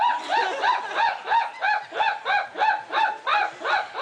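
A person's high-pitched laugh, an unbroken run of short calls about three and a half a second, each rising and falling in pitch.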